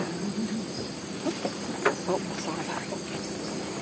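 Rainforest insects giving a steady high-pitched drone, with a few brief sharp sounds; the loudest comes about two seconds in.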